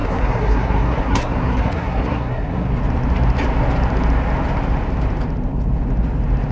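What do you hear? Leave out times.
Steady low background rumble, with a few faint clicks and taps as the horn pieces and a metal tape measure are handled.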